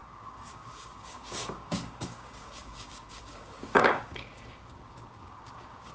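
Hands folding, patting and rubbing a block of puff pastry dough on a wooden board: soft rubs and light taps, with one louder tap about three and a half seconds in, over a faint steady hum.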